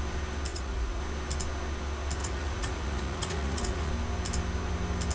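Computer mouse buttons clicking, about ten faint, sharp clicks at irregular intervals, some in quick press-and-release pairs, over a steady low hum.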